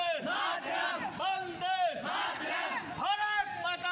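A group of boys shouting slogans together, short rising-and-falling chorus shouts about two a second, with a brief pause past the middle.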